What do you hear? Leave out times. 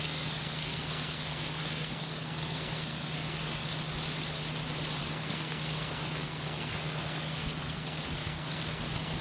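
Jeep engine running with a steady drone while water rushes and splashes against the body as it wades through a river. Wind buffets the microphone.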